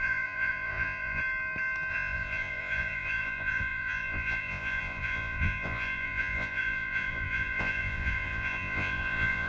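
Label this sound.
train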